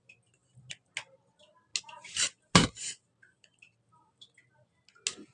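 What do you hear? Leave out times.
Knife blade cutting through a set gram-flour (besan) mixture in a steel plate, clicking and scraping against the metal in short, faint strokes.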